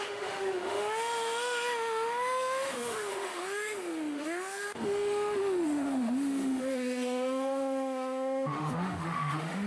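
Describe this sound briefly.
Rally car engines revving hard and dropping back as several cars in turn shift gears and brake through tight mountain-road bends, each pass cut off abruptly by the next.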